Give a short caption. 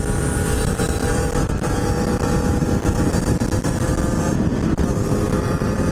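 50cc two-stroke supermoto engines running at a steady cruising speed.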